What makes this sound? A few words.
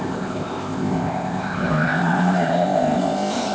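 outboard motor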